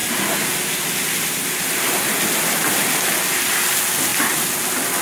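Water jets of a PDQ LaserWash touchless in-bay car wash spraying a car, a steady hiss of spray with water falling on the car body and the bay floor.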